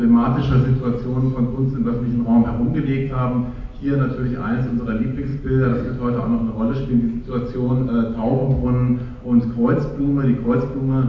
Altstadt-Nord, Köln, Deutschland - cologne, filmforum, cinema
Inside the cinema room of the Filmforum at the Museum Ludwig during the public presentation of the "Urbaner Kongress". The sound of an amplified speech here held by Markus Ambacher in the well carpeted and acoustically damped room atmosphere.
soundmap nrw - social ambiences, art places and topographic field recordings
Deutschland, European Union, 29 June 2013, ~15:00